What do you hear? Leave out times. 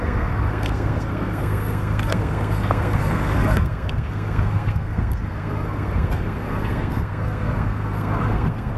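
Pipistrel Virus light aircraft's engine and propeller droning in flight.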